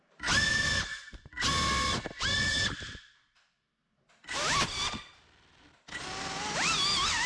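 GEPRC CineLog35 cinewhoop drone's brushless motors whining in about five short throttle bursts with quiet gaps between. The last burst is the longest, its pitch rising and wavering.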